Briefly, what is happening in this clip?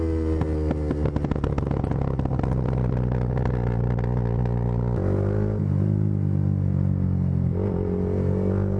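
Single-cylinder 155 cc motorcycle engine running under way, heard from the rider's seat. Its pitch rises and falls with throttle and gear changes.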